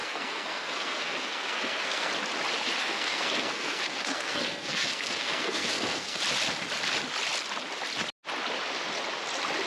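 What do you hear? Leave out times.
Fast-flowing river water rushing and splashing steadily around a small inflatable packraft.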